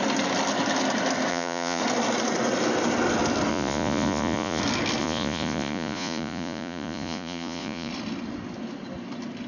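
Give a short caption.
Miniature ride-on railway train running along the track, wheels clattering over the rails.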